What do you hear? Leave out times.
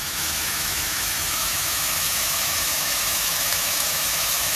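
Sauté of tomatoes, onions, garlic, shrimp paste and dried shrimp sizzling steadily in oil in a wok while being stirred with a spatula.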